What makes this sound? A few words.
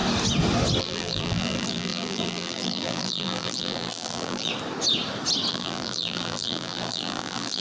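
bird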